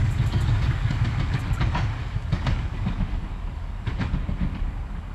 Train Passing By Medium Speed L to R Night Amb
Multiple takes of a train passing by.